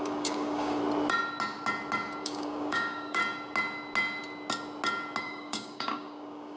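Hand hammer striking a hot steel rod on an anvil, bending a tool handle to shape: a quick run of more than a dozen blows, two to three a second, starting about a second in, with a last blow near the end. The anvil rings between the blows.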